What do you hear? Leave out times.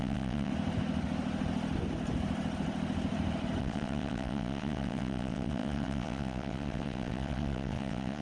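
1967 GMC grain truck's engine running steadily while the hydraulic hoist raises the dump box.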